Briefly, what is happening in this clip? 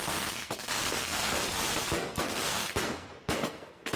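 Terremoto 50-shot firework cake firing.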